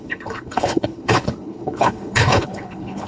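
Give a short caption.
Kitchen clatter of jarring hot cherry jam: a metal ladle clinking and scraping against an aluminium pot, a plastic funnel and glass jars, with glass jars knocked and set down on the counter.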